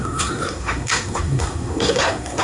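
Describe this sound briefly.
A person chewing a mouthful of rice and tofu, with many small wet clicks and smacks of the mouth.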